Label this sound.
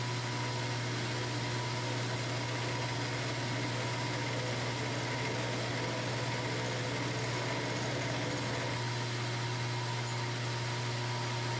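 milling machine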